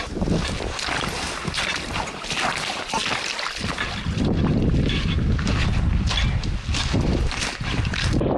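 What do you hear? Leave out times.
Wind buffeting the microphone, with footsteps crunching on a pebble beach.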